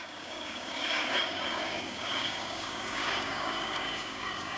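Pipistrel Virus ultralight aeroplane flying overhead, its engine and propeller droning steadily. The sound builds slightly in the first second, then holds.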